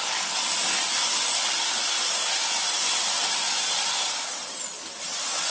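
Sears Craftsman 3/4 hp garage door opener running a sectional overhead door down, a steady whirring noise of the motor and the door travelling on its track. The noise dips briefly near the end as the door reaches the floor.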